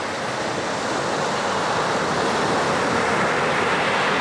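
Steady rushing noise of surf breaking, swelling gently and then easing off.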